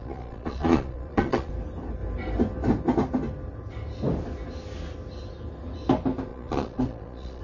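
Irregular small clicks and knocks of hands and a screwdriver working on the plastic back casing of a flat-screen TV, some in quick clusters.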